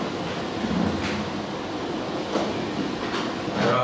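Steady, rumbling room noise picked up through the microphone, with a few faint knocks as the microphone is handled and taken from its stand.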